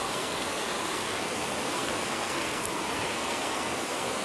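Steady rushing of running water, an even hiss that neither rises nor falls.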